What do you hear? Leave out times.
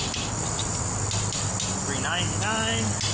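Steady high drone of crickets, with repeated sharp clicks in pairs and threes from a hand-crank winch's ratchet as the tower's pull cable is wound in under load.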